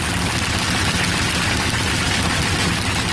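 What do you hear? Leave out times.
Bristol Hercules fourteen-cylinder, double-row sleeve-valve radial engine running steadily on a test stand.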